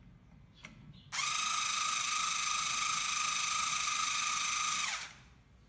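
A small cordless electric screwdriver runs at one steady speed for about four seconds, a high whine that winds down as it stops, driving the lower adjusting screw of a hand-operated pellet mould press back to its starting position. A small click comes just before it starts.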